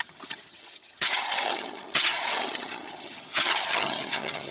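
Three shotgun shots fired at incoming ducks, about a second apart, each trailing off in an echo.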